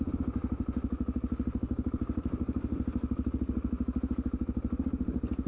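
Suzuki DR-Z400's single-cylinder four-stroke engine running at low, steady revs with a rapid, even pulse as the bike rolls down a steep track.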